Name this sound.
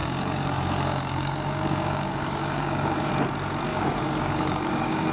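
tractor engine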